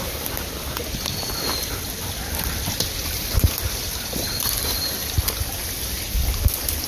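Footsteps crunching and tapping irregularly on a dry woodland path, with a faint, short high note recurring every few seconds.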